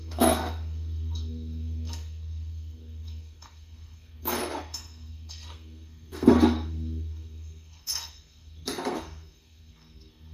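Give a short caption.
Hand tools knocking and clanking on a partly stripped engine as its head bolts are worked loose.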